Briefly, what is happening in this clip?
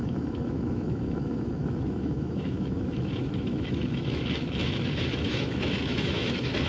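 Water in a stoppered glass flask starting to boil over a steady low noise.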